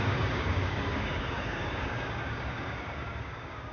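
Diesel engine of a 1600 kW Kohler standby generator running with a deep rumble and a faint whine. The sound grows steadily fainter, and the whine sags slightly in pitch.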